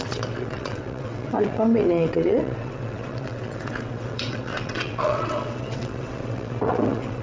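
Light clinks and taps of bowls and utensils being handled on a tabletop, a few short clicks, with a brief spoken phrase about one and a half seconds in.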